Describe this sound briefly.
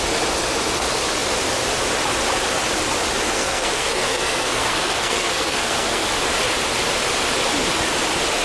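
Water falling from an inflow pipe into a fish vat, splashing steadily.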